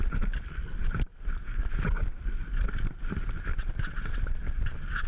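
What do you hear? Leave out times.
Orange 5 full-suspension mountain bike rattling and clattering down a rough dirt trail at speed, with frequent sharp knocks from the bike over the bumps and a low rumble of wind on the camera microphone.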